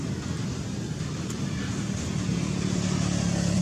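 A motor engine running with a steady low hum that grows louder near the end.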